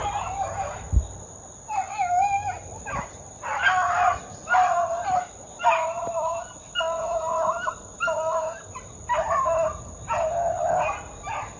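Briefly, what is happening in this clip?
Beagle baying on a rabbit's trail.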